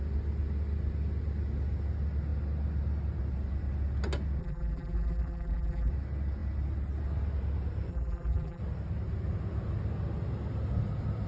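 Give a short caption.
1981 Corvette's 350 V8 idling steadily.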